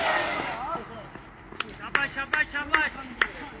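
Cricket players shouting during live play: a loud shout as the ball is bowled, then a quick run of short, sharp calls in the second half as a catch goes up and is dropped.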